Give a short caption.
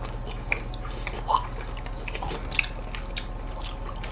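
Close-miked eating of ice cream: plastic spoons scraping and tapping in small cups, with soft mouth and chewing sounds and a few short clicks. A low steady hum runs underneath.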